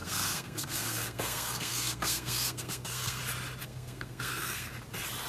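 Hands smoothing and pressing black cardstock down onto a glued die-cut panel: faint papery brushing in a series of short strokes.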